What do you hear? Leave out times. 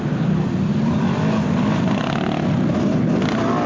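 ATV engine revving hard over and over while the quad churns through a mud pit, its pitch swinging up and down.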